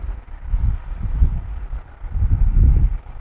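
Wind buffeting the camera's microphone, a low rumble that swells and fades in uneven gusts.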